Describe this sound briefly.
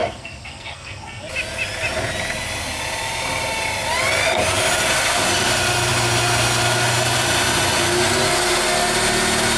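Power drill driving roofing screws through corrugated iron sheets, its motor whining up and down in repeated runs.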